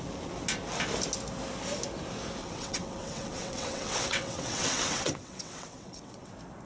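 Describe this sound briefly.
Small metal parts of a clutch pedal box and servo linkage being handled and fitted: scattered clicks, clinks and light knocks.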